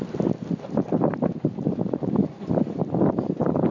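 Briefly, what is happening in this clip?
Nissan Xterra SUV crawling over a rough, rocky dirt road, heard from inside the cabin: a low steady engine hum under bouts of knocking and rattling as the tyres and suspension jolt over rocks.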